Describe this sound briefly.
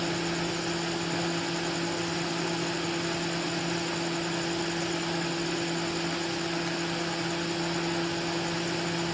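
Steady low machine hum, a constant drone with a fainter overtone above it, over an even background hiss; it does not change over the whole stretch.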